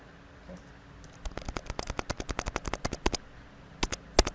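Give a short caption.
Computer keyboard keys clicking.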